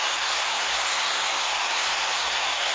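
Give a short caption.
Rushing whitewater of a fast river rapid, a steady dense wash of water noise.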